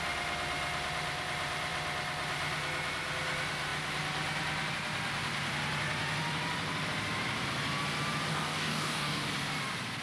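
Heavy military truck engine running steadily at idle, a continuous low drone. A faint whine rises slowly in the second half and falls back near the end.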